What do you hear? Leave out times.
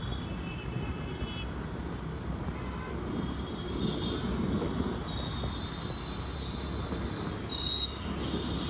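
Busy city road traffic: a steady rumble of engines and tyres, with vehicle horns honking many times, some short toots and some held longer.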